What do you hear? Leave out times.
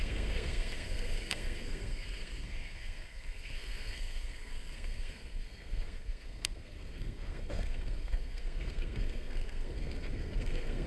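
Downhill mountain bike descending a gravel trail at speed: steady rumble of tyres on loose gravel and wind buffeting the camera's microphone, with the bike rattling and a few sharp clicks.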